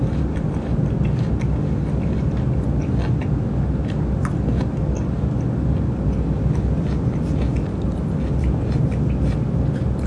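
A person chewing mango close to a phone's microphone: small, irregular mouth clicks over a steady low hum.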